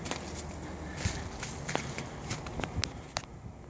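Light, irregular clicks and taps, about three or four a second, over a low steady background rumble; they stop shortly before the end.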